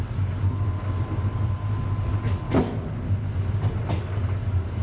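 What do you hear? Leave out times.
Passenger railway car running along the track, heard from the vestibule of the last car: a steady low rumble with occasional sharp knocks.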